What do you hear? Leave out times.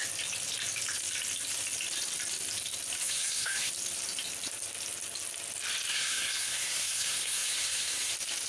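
Minced-meat chapli kebab patties shallow-frying in hot oil in a wok: a steady sizzle with fine crackling.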